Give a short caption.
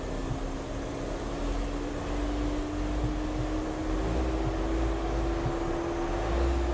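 Jeep Wrangler JL driving a rough off-road trail: engine running over a low rumble with uneven thumps.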